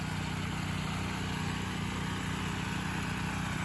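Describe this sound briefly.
Concrete power trowels running steadily on their petrol engines.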